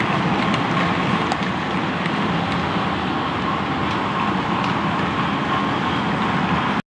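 Model freight train rolling along the track: a steady rumble of wheels on rail with a light hum and faint scattered clicks. It cuts off abruptly just before the end.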